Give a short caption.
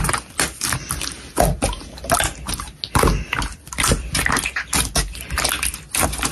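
Clear slime worked by hand, squeezed, stretched and pressed, giving dense runs of wet clicks and small pops.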